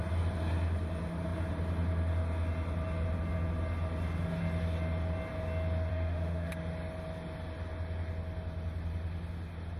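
Diesel locomotives of a loaded coal train running past, a loud steady low drone with the rumble of the train over it, easing slightly in the second half.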